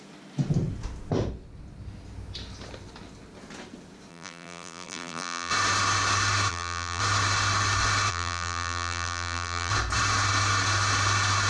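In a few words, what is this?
kitchen appliance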